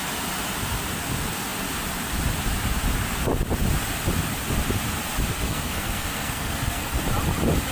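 Steady rushing roar of the Curug Cimarinjung waterfall plunging into its pool, with wind buffeting the microphone in gusts.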